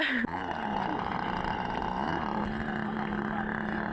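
Radio-controlled model airplane engine running steadily, after a short loud burst of noise just at the start.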